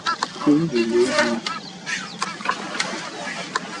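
Wild birds calling around a swamp edge: many short chirps and calls overlapping. A brief low voice-like sound comes in about a second in.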